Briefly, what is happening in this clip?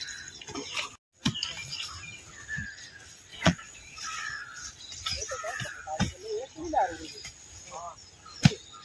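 Long-handled digging tools striking and levering dry soil in scattered, irregular knocks as shatavari roots are dug out by hand, with birds calling in the background.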